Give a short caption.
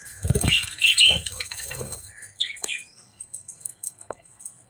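A flock of budgerigars chirping in short, sharp calls, many in quick succession.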